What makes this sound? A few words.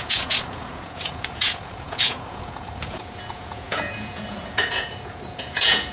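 ratchet wrench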